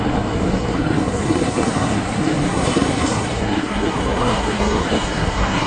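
A Nagoya Municipal Subway Meijo Line 2000-series train pulling out of the platform and running away into the tunnel: a steady rumble of wheels and traction motors, with a couple of light clicks from the rails about two and a half seconds in.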